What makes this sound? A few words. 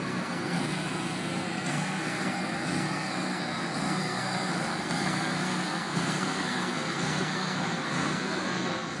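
construction machinery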